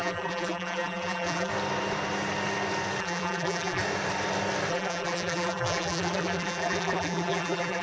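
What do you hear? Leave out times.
Boat engine running steadily with water and wind noise.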